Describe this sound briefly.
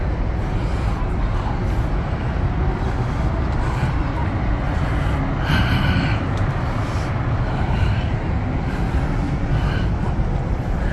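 Steady outdoor urban background noise with a low rumble, and a few brief snatches of distant voices.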